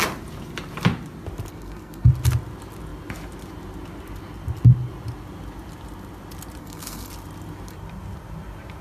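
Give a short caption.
Household objects being handled: scattered knocks and thumps as things are packed and set down.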